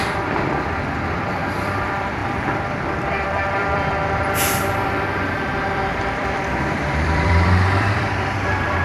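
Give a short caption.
Several heavy trucks' diesel engines running at idle in a slow-moving line.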